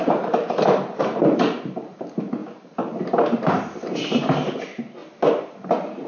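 Irregular knocks, taps and scuffling as a child shifts about in a plastic ride-on toy car.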